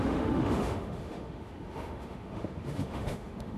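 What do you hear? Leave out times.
Indian Railways LHB passenger coach rolling over a steel truss bridge: a loud rumble and clatter of wheels on rails.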